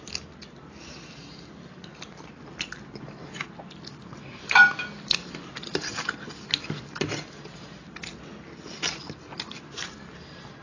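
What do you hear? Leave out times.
Close-up eating sounds of a person chewing rice and curry eaten by hand: irregular wet smacks and small clicks of the mouth, with fingers now and then gathering food on a steel plate.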